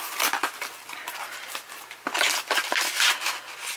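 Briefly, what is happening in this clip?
Cardboard box flaps being folded open and a paper sheet rustling as it is handled and lifted out, in irregular crinkles and scrapes.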